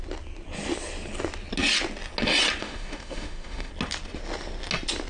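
Eating a dry, crunchy chicken chatpate: rasping, crunchy bursts, the loudest about one and a half and two and a half seconds in, and a few sharp clicks.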